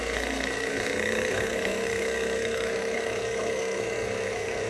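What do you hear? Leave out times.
Diesel injection pump of a Nissan YD25 being driven on a pump test bench, running with a loud, steady mechanical clatter.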